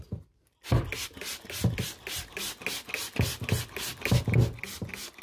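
Trigger spray bottle squirting onto a cloth ham bag in a fast run of short hissing sprays, about five a second, starting about half a second in, with the fabric rustling as it is handled.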